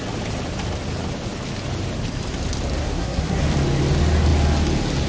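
Steady rain falling, with a motor vehicle's engine growing louder and then fading as it passes close, loudest about four seconds in.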